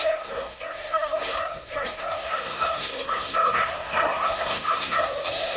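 Several beagles baying in overlapping calls at different pitches, a pack running a swamp rabbit's trail.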